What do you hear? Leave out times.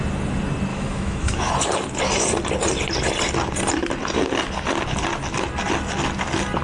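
Close-miked eating-ASMR sounds.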